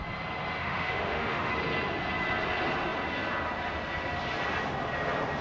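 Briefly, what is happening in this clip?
Airbus A320-232's twin IAE V2500 turbofans at takeoff thrust, the jet taking off and going past.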